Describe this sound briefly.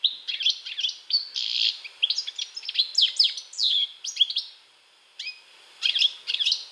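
European goldfinch singing: long runs of rapid, high twittering chirps and trills, broken by a few short pauses.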